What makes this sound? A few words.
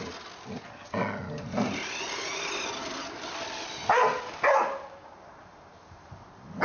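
dog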